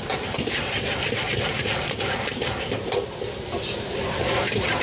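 Food frying and sizzling in a pan while a utensil stirs and scrapes it, with many quick clicks and knocks.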